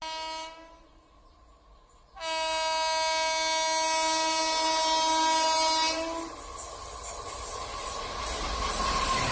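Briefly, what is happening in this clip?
Indian Railways express coaches run past at speed.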